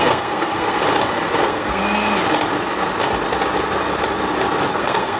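Electric countertop blender running steadily at full speed, loud, grinding coconut pieces with water into a thick paste.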